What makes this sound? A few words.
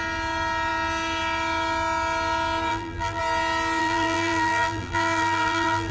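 passenger train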